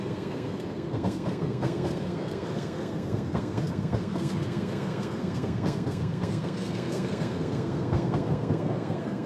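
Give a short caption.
Freight train wagons rolling past at speed: a steady rumble with wheels clacking over the rail joints.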